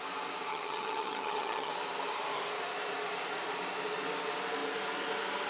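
Original iRobot Roomba robot vacuum running: a steady whir of its brush and vacuum motors with a faint whine that wavers slightly in pitch.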